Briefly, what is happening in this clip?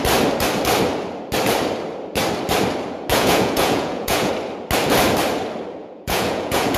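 Rifle fire from several shooters on a firing range.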